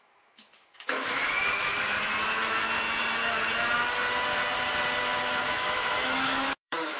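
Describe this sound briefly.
Electric mixer grinder (mixie) running with its steel jar, grinding fresh coriander and mint leaves, tomato and green chillies into a paste.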